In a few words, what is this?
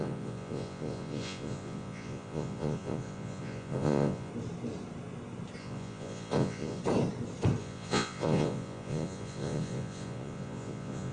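blowtorch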